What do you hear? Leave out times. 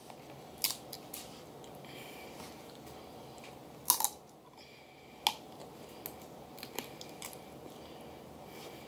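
Eating snow crab legs: sharp cracks and snaps of the shells being broken and picked apart by hand.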